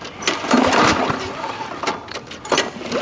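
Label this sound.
lawn mower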